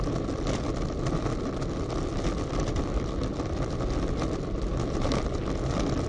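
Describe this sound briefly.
Wind rushing over the microphone of a Contour+ action camera carried by a road cyclist at about 40 to 47 km/h.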